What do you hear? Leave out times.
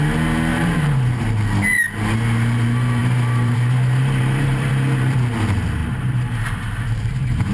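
Racing stock car's 1300 cc engine running hard under load, heard from inside the stripped cabin, holding a steady pitch for most of the time.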